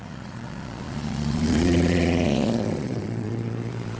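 A classic car driving past, its engine note and tyre noise swelling to a peak about two seconds in and then fading as it goes by.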